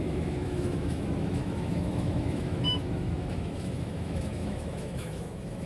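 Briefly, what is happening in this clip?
Inside a MAN A22 city bus on the move: a steady low engine and drivetrain drone mixed with road noise.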